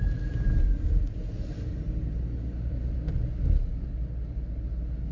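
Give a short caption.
A car driving slowly along a city street, with a steady low rumble of engine and road noise.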